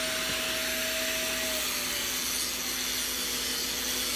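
Hitachi electric angle grinder running with a loud, steady high hiss; about two seconds in its motor pitch sags a little as the disc is put to a metal workpiece and starts grinding.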